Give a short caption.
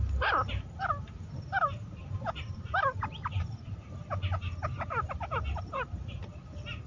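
Female grey francolin calling.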